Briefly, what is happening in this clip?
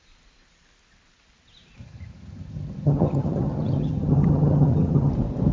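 Thunder rolling over steady rain.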